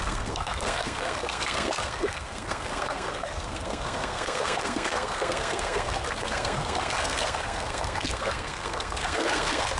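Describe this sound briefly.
Heavy rain pouring down.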